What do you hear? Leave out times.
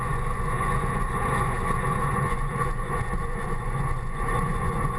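Steady, loud rush of wind and road noise picked up by a GoPro mounted on the handlebars of a moving road bike, with a low rumble under it.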